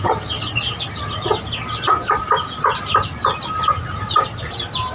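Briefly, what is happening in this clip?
Chickens clucking on and off in a farmyard.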